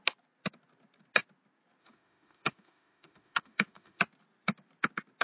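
Typing on a computer keyboard: about a dozen separate keystrokes at an uneven pace as a short line of text is typed.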